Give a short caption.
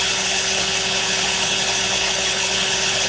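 Steady electric hum from a small running motor, with a few fixed low tones under an even fan-like hiss that does not change.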